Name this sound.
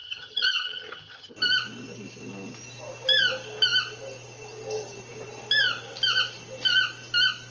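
bird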